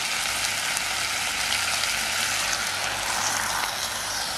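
Vegetables (drumstick, green chillies and tomato) sizzling steadily in hot oil.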